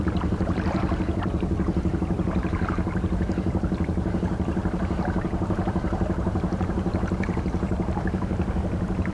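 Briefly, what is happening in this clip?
Steady low drone of an engine running at an even speed, with a few faint scattered clicks over it.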